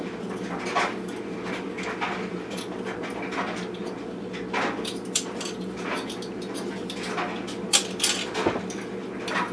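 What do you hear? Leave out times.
Light, irregular metal clicks and taps of hand tools working on the mechanism of a 1914 Singer 127 vibrating shuttle sewing machine, over a steady low hum.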